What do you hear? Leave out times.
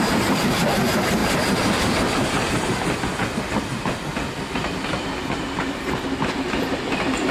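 NSW 35-class steam locomotive 3526 working a train.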